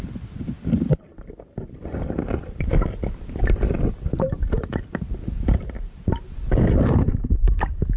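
Handling noise on a GoPro Hero 5 action camera: fingers rubbing, gripping and knocking on the camera body, giving a run of scrapes and clicks over muffled rumbles. It is loudest for about a second near the end.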